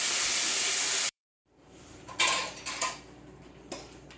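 Fish frying in hot oil, a steady sizzle that cuts off abruptly just over a second in. After a moment of silence, a few light clinks of dishes and utensils.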